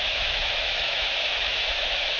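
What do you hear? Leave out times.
Steady hiss of air-traffic-control radio static between transmissions, with a low rumble underneath.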